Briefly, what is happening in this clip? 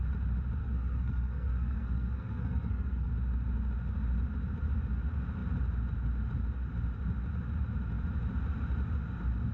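Steady road and wind noise with an engine drone underneath, picked up by a camera mounted low on the outside of a car cruising at an even speed.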